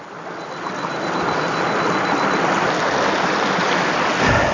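Rushing water of a river cascade: a steady wash of noise that swells up over the first second or two and then holds. A brief low thump comes near the end.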